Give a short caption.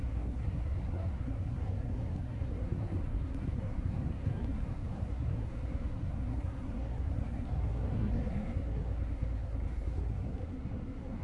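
Steady engine and road noise of a vehicle cruising on a highway, heard from inside the cabin: a continuous low rumble with a steady hum.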